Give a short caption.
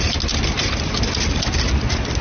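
Aluminium foil crinkling and crackling as hands crimp its edges and press it flat against a car hood.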